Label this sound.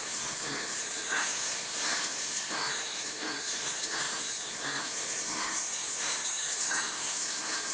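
model train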